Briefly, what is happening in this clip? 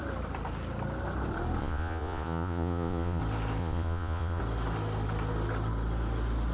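Small fishing boat's engine running under way, its pitch shifting with the throttle, over wind and water rushing past the hull.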